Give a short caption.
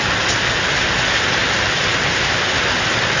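Heavy rain pouring steadily onto pavement and grass, a dense, even hiss.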